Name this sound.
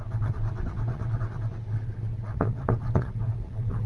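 pen writing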